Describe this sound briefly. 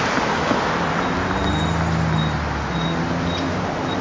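Road traffic of a tow truck procession.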